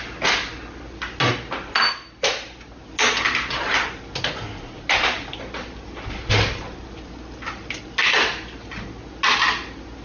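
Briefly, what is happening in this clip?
A spatula and chopsticks knocking and scraping against a wok as udon noodles in curry sauce are stirred.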